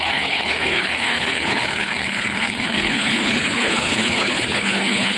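Pure stock race cars' engines running hard as a pack laps a dirt oval, the drone of several engines together. The sound grows louder over the second half as cars come past close by.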